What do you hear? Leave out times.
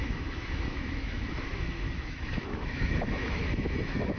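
Mountain bike riding fast along a dirt trail: steady tyre roar and frame rattle, with wind buffeting the microphone. A faint steady whine runs underneath, and small knocks come from the trail surface.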